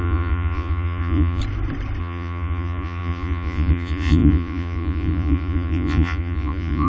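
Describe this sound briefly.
Tawny owls in a nest box giving short, high-pitched calls.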